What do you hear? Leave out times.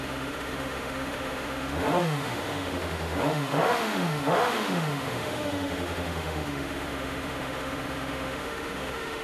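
2009 Kawasaki ZX-6R's inline-four engine, fitted with an M4 aftermarket exhaust, idling steadily.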